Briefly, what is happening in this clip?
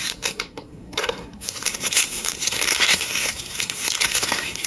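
Crinkly packaging being handled and torn open as an item is unwrapped.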